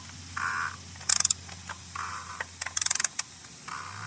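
Ratchet clicking in short quick runs on the backstrokes, twice after a brief first click, with softer rubbing sounds between, as the plastic oil filter housing cap of a 2010 Toyota Prius is turned down against its O-ring.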